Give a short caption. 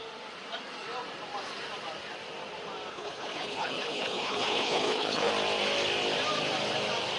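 Road traffic passing close by: vehicles swell up and fade away one after another.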